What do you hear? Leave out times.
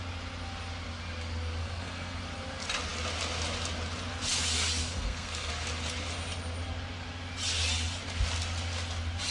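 A machine hums steadily.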